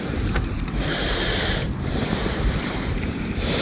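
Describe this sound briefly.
Wind rumbling on the microphone.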